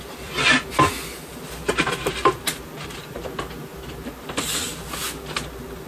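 Wooden door trim being handled and pressed into place against the door frame: scattered knocks and taps of wood on wood, the sharpest about half a second in, with brief rustling and brushing near the middle and end.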